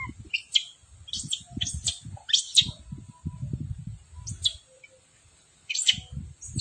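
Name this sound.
rooster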